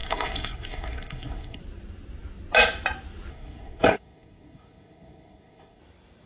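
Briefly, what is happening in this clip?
A few sharp knocks and clinks of things being handled, with a light rustle between them.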